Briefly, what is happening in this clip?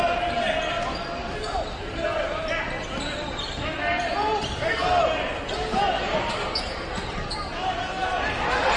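A basketball being dribbled on a hardwood gym floor amid the chatter and shouts of a gym crowd during live play.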